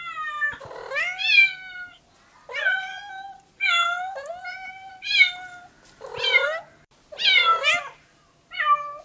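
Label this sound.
cat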